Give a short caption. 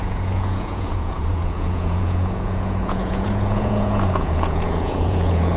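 Lenovo M2 electric scooter riding along on smooth pavement, with wind rushing over the microphone and road noise.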